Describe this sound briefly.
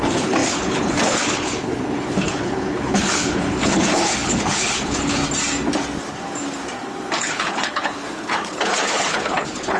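Hydraulic excavator digging into rocky soil: its diesel engine runs steadily under many irregular scraping and cracking knocks as the bucket tears through rock and dirt.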